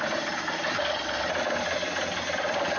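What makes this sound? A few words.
drilling rig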